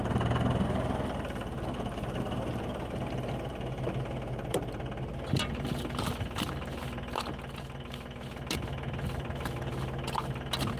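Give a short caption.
Metal spoon clinking and scraping against a stainless steel bowl as a salad is tossed.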